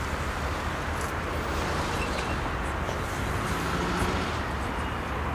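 Street ambience: a steady low rumble of traffic with faint background noise.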